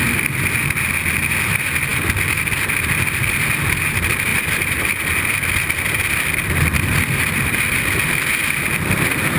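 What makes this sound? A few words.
wind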